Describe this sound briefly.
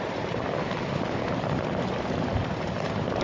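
Storm wind rushing in gusts and buffeting the microphone, with low thumps as the stronger gusts hit.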